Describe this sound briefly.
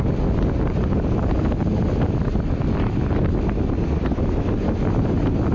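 Heavy wind buffeting the microphone at about 55–60 km/h downhill, mixed with the steady roll of longboard wheels on asphalt.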